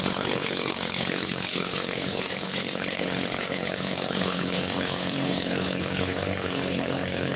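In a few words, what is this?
boat engine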